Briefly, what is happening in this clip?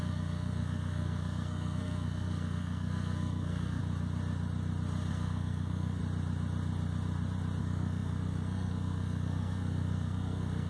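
Car engine idling steadily, an even hum that holds the same speed throughout.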